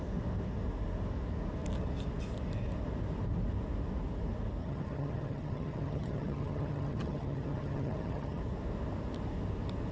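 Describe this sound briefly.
Steady low rumble of a car's tyres and engine on the road, heard from inside the cabin, with a few faint ticks.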